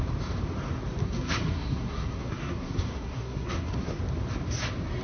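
Graphite pencil scratching on paper as a sketch is drawn: faint, scattered strokes, then a quick run of short strokes near the end as small corners are hatched in.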